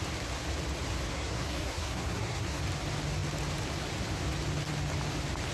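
Steady rain falling on the leaves of a forest, an even hiss with a few faint drop ticks and a low rumble underneath.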